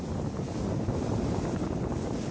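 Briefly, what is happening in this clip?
Steady, loud wind buffeting the microphone of a boat under way, with rushing water from the hull beneath it.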